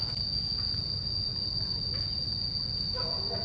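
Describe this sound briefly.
Steady high-pitched insect drone.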